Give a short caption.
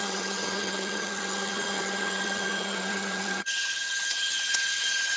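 Trifo Ollie robot vacuum cleaner running on carpet: a steady whir of its suction motor and brushes with a thin steady whine.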